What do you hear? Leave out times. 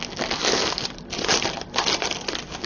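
Foil wrapper of a Panini Spectra basketball card pack being pulled open and crumpled by gloved hands: continuous irregular crinkling and crackling, with louder crackles in bursts.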